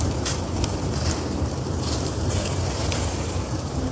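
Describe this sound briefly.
Chicken kebab skewers sizzling over a charcoal grill as they are basted, with many small crackles and pops from the fat dripping onto the coals.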